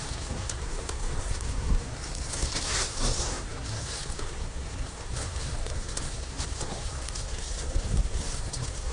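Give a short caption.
Wind rumble on a clip-on microphone, with close chewing and the rustle and crackle of plastic-gloved hands pulling apart roast chicken.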